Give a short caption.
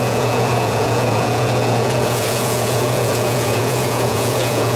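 Sunfish pieces and vegetables sizzling as they are stir-fried in a wok over a steady low roar from the burner.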